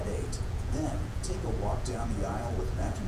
Alexandria International Airport - Alexandria International Airport Departure Lounge
Waiting, watching television in the departure lounge at Alexandria International Airport.
19 March 2008